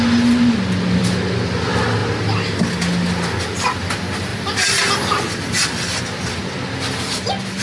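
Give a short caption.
Scattered clicks and knocks from a large cantilever patio umbrella's metal pole, frame and cross-base stand as it is handled and adjusted.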